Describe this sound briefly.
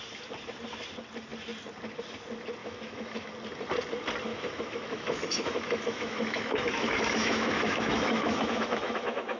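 Narrow-gauge steam locomotive working a train, its fast exhaust beats growing steadily louder as it approaches.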